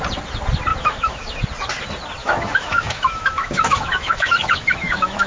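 Young native chickens (ayam kampung), about 50 days old, peeping and clucking: many short high chirps from several birds at once. There are scattered sharp clicks as they peck feed from a plastic tray.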